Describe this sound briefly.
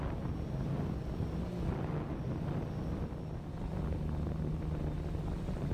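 SimToo Dragonfly camera drone's propellers and motors buzzing steadily, heard close from the drone itself, the pitch stepping up and down as it manoeuvres.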